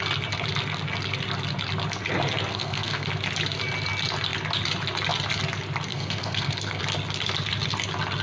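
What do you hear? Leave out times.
Beaten egg sizzling and crackling in hot oil in a frying pan.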